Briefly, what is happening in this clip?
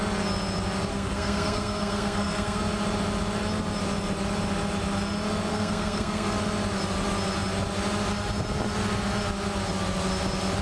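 Farm machinery running steadily while grain pours from a gravity wagon into the hopper of a grain auger: a constant engine drone under the hiss of flowing grain, with a few brief dips in level.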